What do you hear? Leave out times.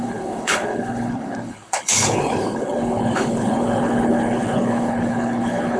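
A steady low mechanical hum with a few sharp clicks.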